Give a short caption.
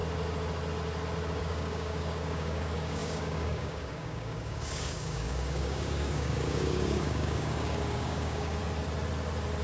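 A vehicle's engine running with a steady low hum, heard from inside the vehicle.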